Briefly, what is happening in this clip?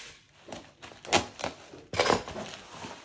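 Plastic packaging being crinkled and torn in irregular bursts.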